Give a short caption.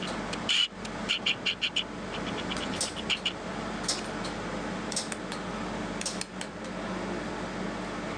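Laser spot welding machine with its cooling system humming steadily.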